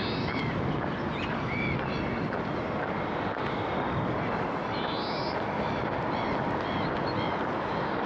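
Small songbirds calling in outdoor morning ambience: scattered short chirps and a repeated short trilled phrase every few seconds, over a steady background hiss. A single sharp click about three and a half seconds in.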